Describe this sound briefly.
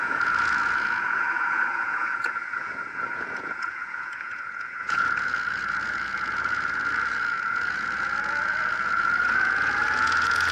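Honda VTX 1800 V-twin motorcycle on the move, its engine mixed with wind and road noise, with a steady high whine throughout.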